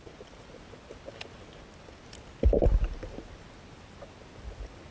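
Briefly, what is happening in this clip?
Underwater sound at the camera.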